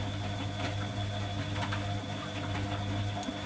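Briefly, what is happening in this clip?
Bosch WFG2020 front-loading washing machine running its Cotton 60 wash: the drum motor hums steadily as the drum turns the laundry through water, with light sloshing and small clicks.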